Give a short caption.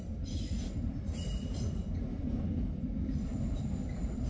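Container freight train hauled by a Class 66 diesel locomotive running through on plain track.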